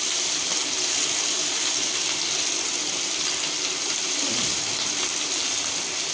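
Sliced onions sizzling in hot oil in a frying pan as they are fried towards light brown: a steady hiss with small scattered crackles.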